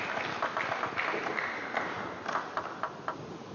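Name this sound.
applause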